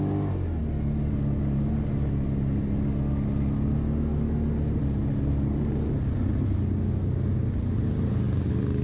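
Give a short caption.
ATV engine running under way, its revs rising and falling with the throttle.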